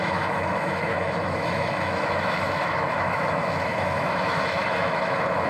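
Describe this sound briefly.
A Beechcraft King Air 200's twin PT6A turboprop engines at taxi power: a steady turbine whine and propeller drone.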